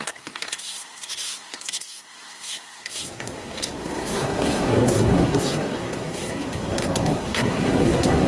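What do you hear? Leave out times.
Sharp plastic clicks and rattles as an upright vacuum cleaner is taken apart by hand.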